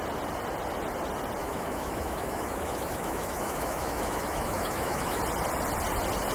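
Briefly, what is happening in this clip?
Wind blowing through a forest, a steady rushing that slowly grows louder.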